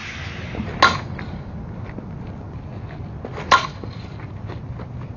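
Softball bat hitting the ball twice, about two and a half seconds apart, each a sharp crack with a brief ring, over a steady outdoor background.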